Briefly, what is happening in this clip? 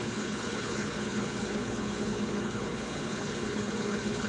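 Steady machine hum with a strong low drone that holds one pitch throughout, over an even rushing noise.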